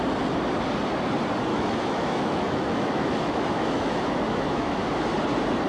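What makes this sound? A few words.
gas jet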